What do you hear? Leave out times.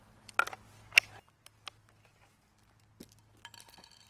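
Sharp metallic clicks and clinks as a skateboard's trucks are handled and adjusted.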